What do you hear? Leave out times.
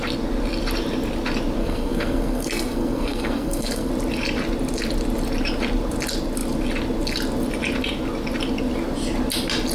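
Close-up wet chewing and mouth sounds of a person eating noodles and steak, with many small smacks and clicks, over a steady low hum.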